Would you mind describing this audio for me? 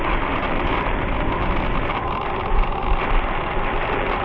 This is a combination I put together for a nuclear holocaust themed sleep video I did that mostly features the sound of a Geiger counter, radio static, and wind. I tried to pull sounds together that gave a real post-apocalyptic ambience.